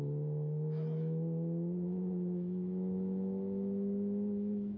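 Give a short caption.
Volkswagen Golf GTI's turbocharged 2.0-litre four-cylinder, heard from inside the cabin, pulling hard with its pitch climbing steadily as the car gathers speed.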